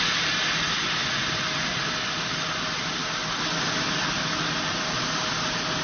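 Inner-tube inflation machine giving a steady hiss of air with a faint steady tone beneath it as its mould halves open.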